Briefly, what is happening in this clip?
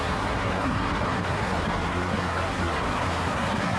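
Steady city road traffic, with engines humming and tyres hissing.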